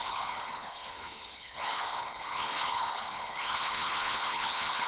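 Electric drill running in reverse, its bit boring into a snapped steel bolt in an engine block. It starts suddenly and speeds up in surges several times, the motor's whine rising with each one. The reverse drilling is not catching and spinning out the bolt.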